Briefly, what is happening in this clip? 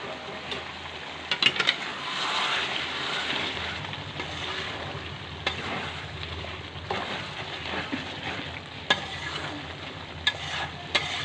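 Chicken curry frying and sizzling in a metal pot as a metal ladle stirs it, clinking and scraping against the pot's side at irregular intervals. The chicken is half cooked and frying down in the oil it has released.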